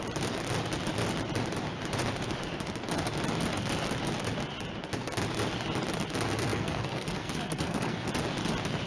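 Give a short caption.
Mascletà firecrackers going off in a dense, unbroken barrage of rapid bangs with no gaps.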